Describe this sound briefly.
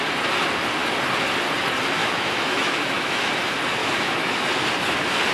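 Long freight train of open coal wagons rolling past: a steady, even noise of steel wheels running on the rails.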